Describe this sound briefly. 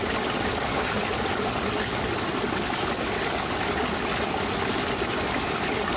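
Waterfall running steadily: an even, unbroken wash of falling water.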